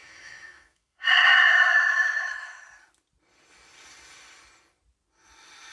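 A woman breathing deeply: a soft inhale, then a loud exhale of about two seconds, followed by two quieter breaths.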